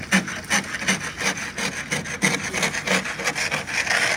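Footsteps crunching in snow, an even walking rhythm of about two to three steps a second.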